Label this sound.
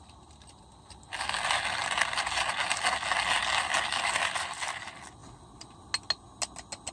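coffee grinder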